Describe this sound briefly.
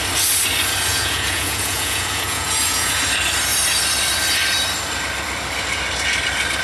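Union Pacific diesel freight locomotive and train rolling past with a steady diesel rumble and wheel-on-rail noise.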